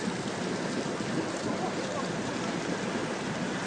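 Steady low rumble of a rigid inflatable boat's engine idling close by, with no change in speed.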